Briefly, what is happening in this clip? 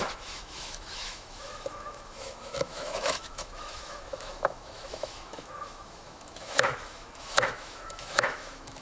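Kitchen knife cutting carrots on a wooden cutting board: irregular knocks of the blade against the board, with scraping and rubbing as the pieces are moved.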